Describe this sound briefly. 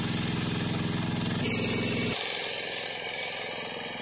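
Yanmar two-wheel hand tractor's single-cylinder diesel engine running steadily under load as it pulls a plough through a wet rice paddy.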